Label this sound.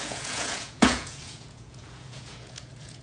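canvas rustling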